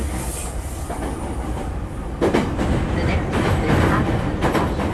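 Running sound of a JR East E231-0 series electric train heard from inside the car: a steady rumble of wheels on rail. From about halfway through, the wheels click over rail joints in pairs.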